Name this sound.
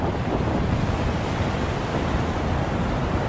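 sea waves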